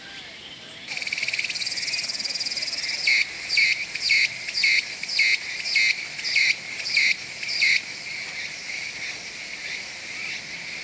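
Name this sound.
insects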